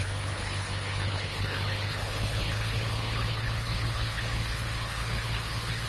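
Tractor diesel engine running steadily with a low, even hum, its pitch rising slightly about two and a half seconds in.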